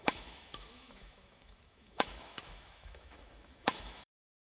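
Badminton racket striking the shuttlecock in smashes: three sharp cracks about two seconds apart, each ringing briefly in a large sports hall, with fainter ticks between. The sound cuts off suddenly near the end.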